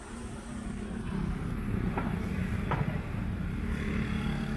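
Street traffic: a motor vehicle engine running close by with a steady hum, with two short clicks a little after two seconds and near three seconds in.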